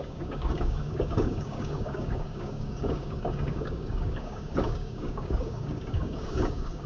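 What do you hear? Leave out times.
Toy washing machine running a wash: a small motor turning the drum under a steady low hum, with water sloshing and irregular knocks and clatters as the wet laundry tumbles.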